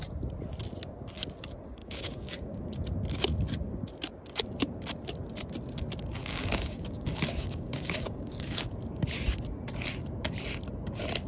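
Pink apple snail egg clutch crushed and scraped off tree bark with a flat scraper blade: many irregular crackling pops as the eggs burst, along with the blade scraping on the bark.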